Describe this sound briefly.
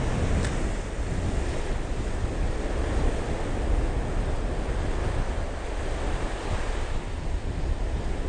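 Rough surf breaking and washing up the beach, with wind of about 20 mph buffeting the microphone in a steady, loud low rumble.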